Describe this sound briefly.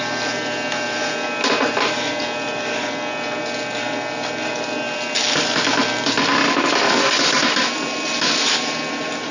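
Electric hair clipper fitted with a number one and a half guard, running with a steady buzzing hum as it cuts a toddler's short hair.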